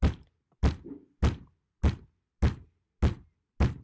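Bare hand striking the spine of a Kizlyar Delta Tactical fixed-blade knife, batoning the blade down into a block of wood: seven sharp thuds at an even beat, a little over half a second apart.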